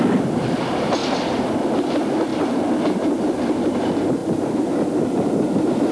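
Hastings diesel-electric multiple unit running past with a steady rumble, its wheels clicking over the rail joints.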